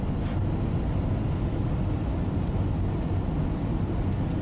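Steady engine drone and tyre and road noise inside the cab of a vehicle driving along a highway.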